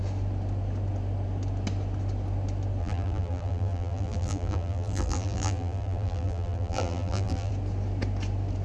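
Scattered crackles and clicks of adhesive tape being peeled off a cardboard box and the box's lid flap being opened, with one sharp click about six and a half seconds in. A steady low hum runs underneath.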